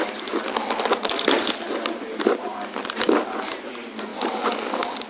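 Hands working the plastic latch on a DJI Phantom 4's foam carrying case: light rubbing and scraping on the foam with scattered small clicks, and two sharp clicks, one about one and a half seconds in and one a little past three seconds.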